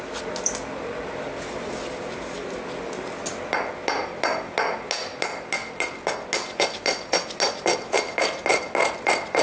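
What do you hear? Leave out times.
Flint knapping on a Helgoland flint dagger blank: scattered sharp, glassy clicks of a tool striking the flint.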